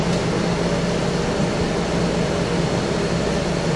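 Steady background room noise: a low hum under an even hiss, unchanging throughout.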